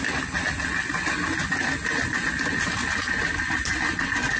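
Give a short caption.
Two battery-powered toy train engines running along plastic track, a faint, steady motor whine.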